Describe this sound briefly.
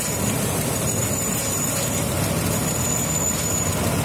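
Tracked rice combine harvester's diesel engine running steadily, loud and close.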